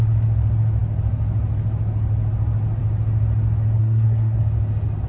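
Steady in-cab drone of a classic GM pickup's 350 V8 cruising at a steady 35 mph, a constant low hum mixed with road noise.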